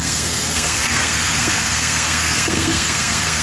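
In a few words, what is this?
frying pan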